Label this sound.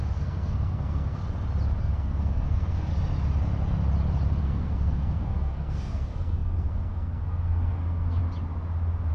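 wind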